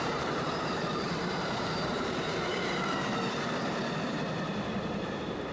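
Amtrak passenger train cars rushing past at speed: a steady rush of wheels on rail with faint tones sliding down in pitch. The sound eases a little as the last car goes by, about four and a half seconds in.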